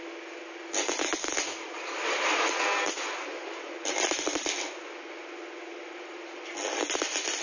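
Stick (arc) welder laying short tack welds on a steel square-tube frame: five crackling, sputtering bursts of about a second each, with gaps between them, over a steady low hum.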